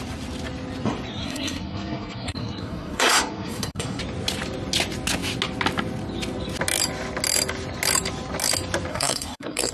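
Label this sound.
ratchet wrench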